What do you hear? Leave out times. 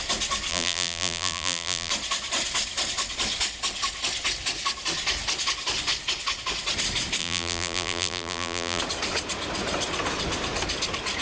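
Narrow-gauge steam locomotive pulling away with a train, its exhaust chuffs quickening steadily, with steam hissing.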